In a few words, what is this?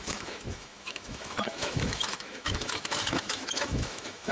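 brake pad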